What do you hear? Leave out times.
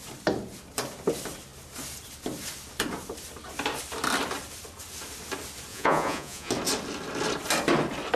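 Irregular knocks, taps and clatter of wood and hand tools being handled during carpentry work, a dozen or more separate sharp strikes with short gaps between them.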